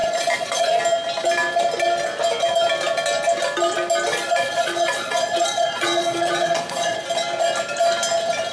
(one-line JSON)
{"title": "SBG, Codina - Vacas", "date": "2011-08-06 12:00:00", "description": "Un grupo de vacas pasta tranquilamente en el campo.", "latitude": "41.97", "longitude": "2.16", "altitude": "756", "timezone": "Europe/Madrid"}